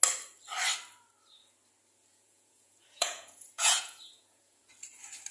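A metal spoon clinks sharply against a frying pan and scrapes filling out of it, twice: each knock is followed by a short scrape.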